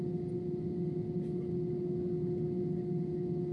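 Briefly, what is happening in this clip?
Steady hum inside a jet airliner's cabin as it taxis with its engines near idle, a constant whine-like tone riding over a low rumble.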